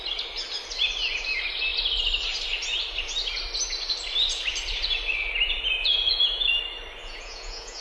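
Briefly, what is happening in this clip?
Dense chorus of many small birds chirping at once.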